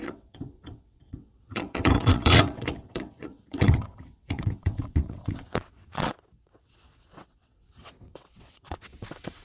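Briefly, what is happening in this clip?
Hand work with metal tools on a mixer tap's fixing nut under a sink: clicks, knocks and scraping of a tube wrench and spanner on the nut, with rustling of gloved hands and braided hoses.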